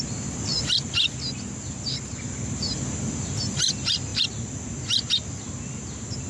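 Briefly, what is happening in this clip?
Nestling songbirds begging for food.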